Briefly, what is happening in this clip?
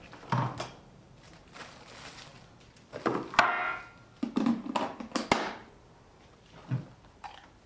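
Scattered clicks, knocks and scrapes of metal and plastic parts as a mincer attachment is handled and fitted to the front outlet of a stand mixer.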